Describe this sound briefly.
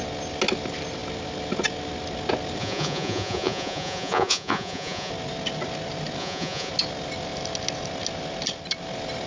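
Irregular small clicks, taps and clinks of a screwdriver and metal parts as the power output transistor board of an electrosurgical unit is unscrewed and taken out.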